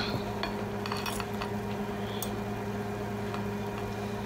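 A few faint, sharp clicks of a metal fork and spoon against a ceramic plate, scattered irregularly over a steady low hum.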